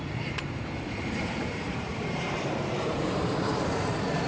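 Two sharp machete chops into a green coconut, about half a second apart, over a steady engine rumble that swells toward the end.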